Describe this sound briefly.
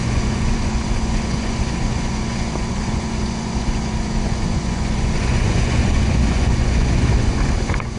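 Motorboat engine running steadily at speed while towing a barefoot water skier, a low drone with wind buffeting the microphone.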